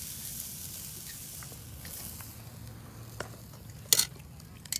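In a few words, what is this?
sizzling meat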